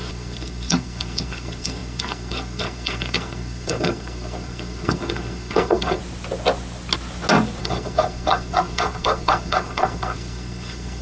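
Small clicks and taps of plastic and metal parts being handled, fitted and screwed together as a mini PC stick is reassembled with a small screwdriver, with one sharper knock nearly seven and a half seconds in and a quicker run of clicks after it.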